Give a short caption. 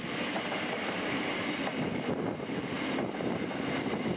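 Freight train wagons rolling past close below, a steady loud rumble and clatter of steel wheels on the rails, with wind buffeting the microphone.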